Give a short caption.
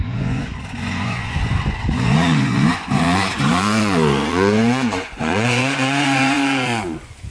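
Honda CR250 two-stroke single-cylinder motocross engine revving hard on a steep hill climb, its pitch swinging up and down several times.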